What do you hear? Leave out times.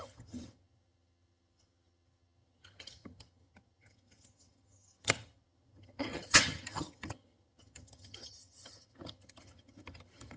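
Yellow packing tape being torn and peeled off a cardboard box by hand, with crinkling and rustling.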